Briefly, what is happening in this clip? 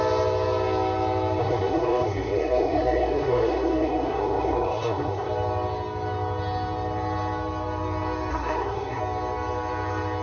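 Norfolk Southern SD60E locomotive's air horn blowing the grade-crossing signal: two long blasts, one short, one long.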